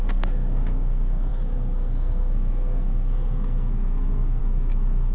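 Steady low rumble with a constant hum and a faint higher tone, and a few faint clicks near the start.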